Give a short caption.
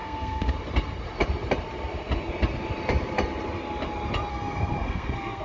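PESA Elf electric multiple unit EN76-041 passing.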